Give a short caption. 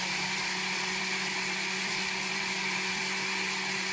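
Countertop blender motor running on low, pureeing habanero peppers and cooked carrots with vinegar into a thick hot sauce. It holds one steady pitch, a loud, even whir.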